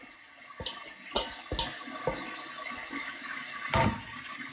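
Several sharp knocks and clatters of kitchenware being handled, the loudest about four seconds in, over a steady rushing noise.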